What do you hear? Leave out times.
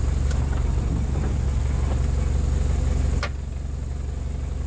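A vehicle engine idling with a steady low rumble.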